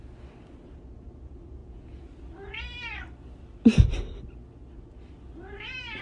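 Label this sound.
cat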